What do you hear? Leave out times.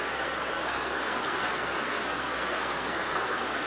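Steady rushing of a river's current.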